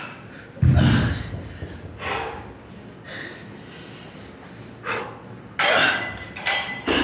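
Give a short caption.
A person's sharp, forceful breaths, about eight short bursts at uneven intervals, the exertion breathing of a workout.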